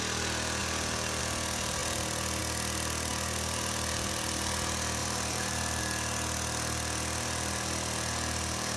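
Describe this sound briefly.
Small boat's outboard motor running at a steady speed while underway, with water rushing along the hull.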